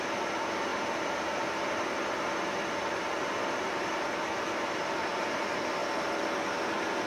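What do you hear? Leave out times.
Bullard Cutmaster 42-inch vertical turret lathe running, its table spinning with a steady whine from the drive.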